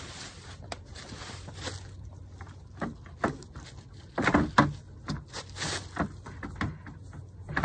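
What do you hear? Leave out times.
Irregular crunching and rustling of fallen leaves being trodden and handled inside a wooden pallet-collar planter.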